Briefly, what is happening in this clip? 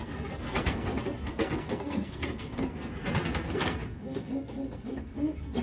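Racing pigeons cooing in a loft, short low coos overlapping one another, with scattered rustling.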